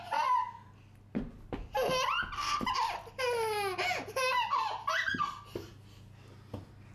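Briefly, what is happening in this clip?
Baby laughing in high-pitched belly laughs and giggles.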